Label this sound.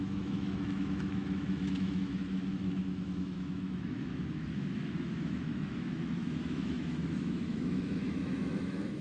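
quad engine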